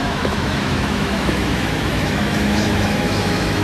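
Street traffic: cars running along the road, with a steady low engine hum that grows stronger about three seconds in.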